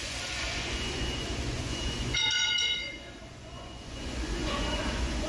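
Steady low workshop rumble, with one brief, high-pitched, horn-like tone about two and a half seconds in, lasting about half a second.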